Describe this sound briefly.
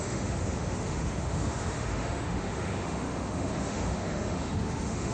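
Steady noise of aircraft running on the apron.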